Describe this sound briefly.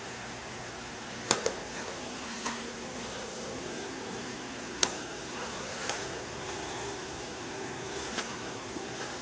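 Steady electrical mains hum with a few sharp clicks over it.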